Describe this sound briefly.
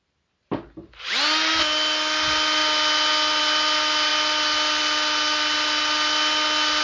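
Cordless drill spinning a yellow polishing pad against the steel head of a sledgehammer: a steady motor whine with a rubbing hiss.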